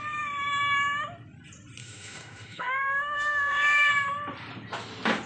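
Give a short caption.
Young cat meowing.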